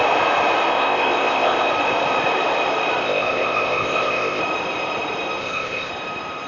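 Merseyrail Class 777 electric train pulling into an underground platform and slowing to a stop: a steady rush of running noise with a high whine, gradually fading as it slows.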